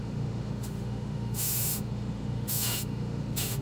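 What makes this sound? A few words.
airbrush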